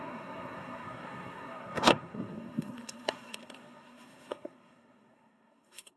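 A steady background hiss that fades away. About one and a half seconds in comes a sharp loud clunk, then several smaller clicks and a faint steady low hum, before everything cuts to silence near the end.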